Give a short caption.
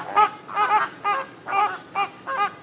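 A flock of flamingos calling.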